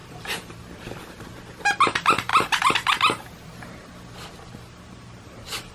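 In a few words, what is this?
squeaky toy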